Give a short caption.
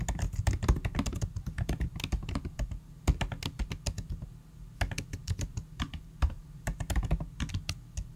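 Typing on a computer keyboard: irregular runs of quick key clicks, broken by short pauses.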